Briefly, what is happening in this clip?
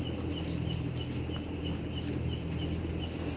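Crickets and other night insects chirping steadily over a low steady hum, with a few sharp crackles from the wood fire.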